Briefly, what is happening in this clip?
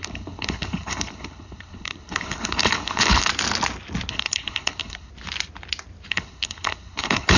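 Clear plastic wrapping crinkling and rustling as gloved hands peel it off a bag's metal zipper pull and hardware and pull a long strip of film away. It comes in irregular bursts with sharp clicks.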